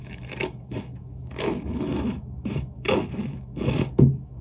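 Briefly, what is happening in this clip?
A wet, soapy sponge being squeezed and rubbed.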